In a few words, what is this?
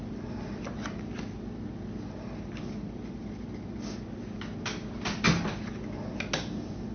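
card pack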